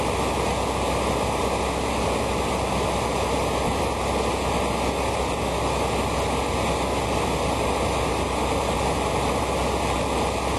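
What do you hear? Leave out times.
Heavy farm machinery running steadily: a constant rush with a low drone underneath.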